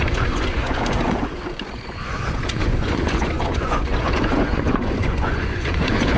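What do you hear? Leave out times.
Wind buffeting a GoPro's microphone over the rumble and rattle of an enduro mountain bike running fast down a bumpy dirt trail.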